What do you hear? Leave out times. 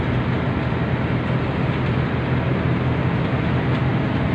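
Cabin noise inside a coach bus moving at highway speed: a steady low engine drone under road and wind noise.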